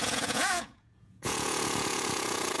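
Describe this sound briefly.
Pneumatic impact wrench hammering as it loosens the leaf-spring U-bolt nuts on a rear axle.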